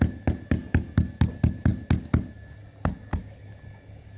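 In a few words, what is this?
knocking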